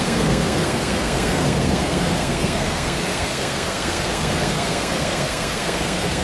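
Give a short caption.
Heavy rain pouring steadily.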